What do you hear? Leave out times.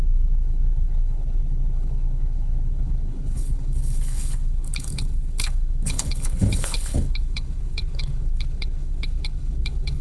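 Steady low rumble of a Norfolk Southern coal train's hopper cars rolling past, heard from inside a car.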